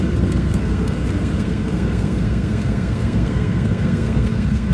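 Cabin noise inside a Boeing 737-700 as it taxis in: a steady low rumble from the CFM56 engines at idle, with a faint steady whine above it.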